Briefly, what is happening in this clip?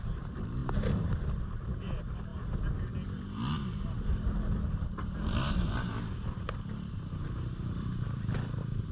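A vehicle engine idling with a steady low rumble, with indistinct voices and scattered clicks and knocks over it.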